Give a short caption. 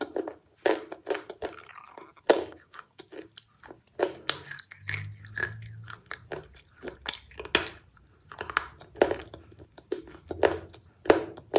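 A person biting and chewing a crisp brown snack right at the microphone, giving irregular crunches one after another.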